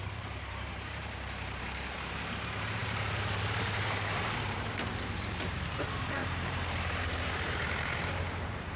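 Vehicle engines running with a steady low rumble, under crowd noise from the people around them.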